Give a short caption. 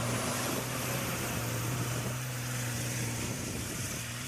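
Engine of a mega mud truck (a limousine body on a lifted chassis with giant tires) running under throttle as it drives off across dirt.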